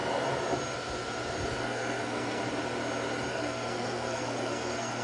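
Oraimo Ultra Cleaner S cordless stick vacuum running steadily: a rush of air with a steady high motor whine.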